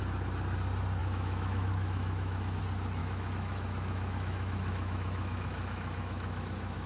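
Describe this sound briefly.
Tractor diesel engine running steadily.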